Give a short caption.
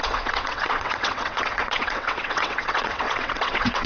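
Spectators clapping, a dense patter of hand claps.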